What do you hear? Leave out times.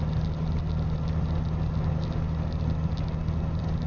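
Steady low drone of a car driving, heard from inside the cabin: engine hum and tyre noise on a snow-covered road, with faint scattered ticks.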